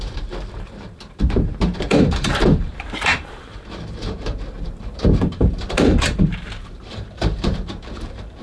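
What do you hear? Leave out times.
Carpentry work on OSB wall boards.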